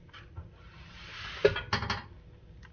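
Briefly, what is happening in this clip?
Soft clinks and knocks of metal on a stainless steel steamer pot as its lid comes off and a metal chopstick is poked into steamed sweet potatoes to test that they are cooked through.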